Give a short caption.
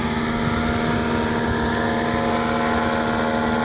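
Engine and propeller of a small flying craft droning steadily, holding one pitch.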